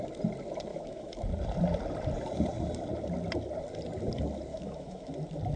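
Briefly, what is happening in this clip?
Scuba diver's regulator breathing heard underwater.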